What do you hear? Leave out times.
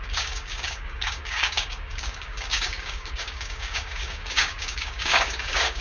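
Foil wrapper of a Panini XR football card pack crinkling as gloved hands tear it open and peel it off the cards.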